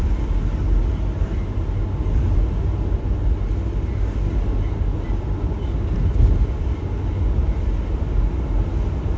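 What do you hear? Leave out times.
Steady low rumble of road and engine noise heard inside the cabin of a car driving along a highway.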